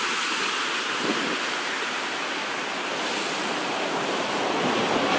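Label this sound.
ocean waves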